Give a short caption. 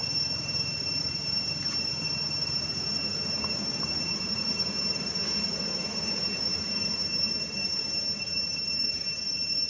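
Steady, high-pitched insect drone, two even tones held without a break, over a faint outdoor hiss.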